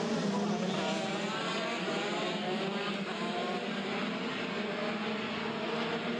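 A pack of 125cc two-stroke racing karts running together at high revs, many engine notes overlapping, with pitches rising as drivers accelerate.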